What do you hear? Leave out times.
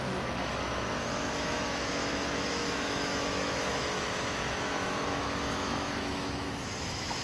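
City street traffic: a steady wash of cars on the road.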